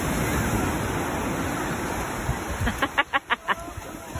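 Surf washing onto a sand beach, a steady rushing. About three seconds in, a quick run of six or so short, sharp pitched pulses cuts through, louder than the surf, and another run begins near the end.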